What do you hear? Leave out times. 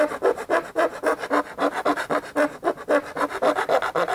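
Hand saw cutting through a hard plastic car trim panel.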